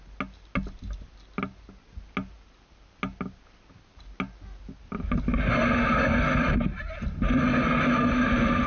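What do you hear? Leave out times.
Lineman climbing a wooden utility pole: sharp knocks and clicks from climbing gear and the fall-restriction strap's hardware against the wood.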